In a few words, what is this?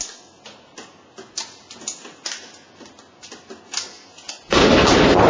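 clicks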